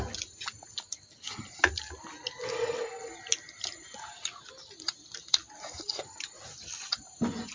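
A child chewing and biting food close to the microphone: many irregular, sharp mouth clicks and chewing noises.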